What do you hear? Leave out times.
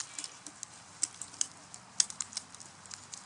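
Northwestern crows pecking sunflower seeds off a gravel path.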